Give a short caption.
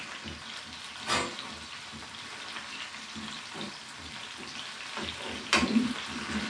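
Stuffed pork chops sizzling steadily as they sear in oil in a skillet.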